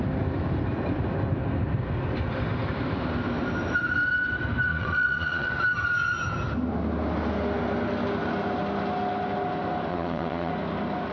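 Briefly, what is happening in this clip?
Diesel-hauled trains running past on the track, a steady rumble of wheels on rails with some rhythmic clatter.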